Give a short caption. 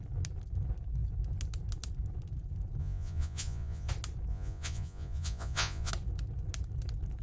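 Wood fire burning in a fireplace.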